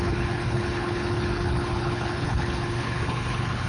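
Peugeot 207 CC standing with its retractable hardtop closing: a steady mechanical hum from the roof mechanism and the running car, with a couple of faint knocks.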